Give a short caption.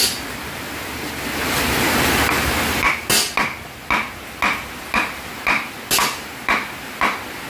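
Sharp metal-on-metal hammer blows: a few single strikes.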